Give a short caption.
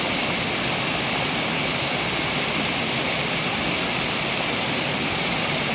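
Small waterfall pouring over rocks into a pool.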